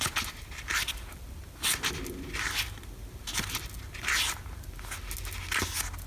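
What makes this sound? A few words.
book pages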